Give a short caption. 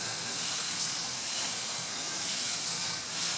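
The paddle steamer Gallia's steam engine is running below full speed. It makes a steady mechanical rush of moving rods and cranks, with a hiss that pulses in a slow, regular beat.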